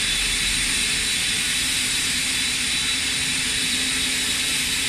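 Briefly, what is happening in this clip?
Steady machine hum and hiss of a factory workshop hall.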